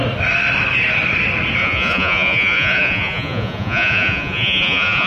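A man's voice coming through a mobile phone's earpiece speaker, picked up by a microphone held against the phone: thin and tinny, squeezed into a narrow band, the words hard to make out.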